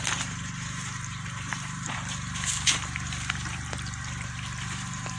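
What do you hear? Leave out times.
A generator engine runs steadily as a low hum under a faint hiss.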